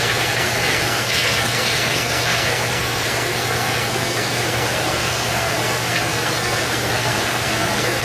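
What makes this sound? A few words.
machine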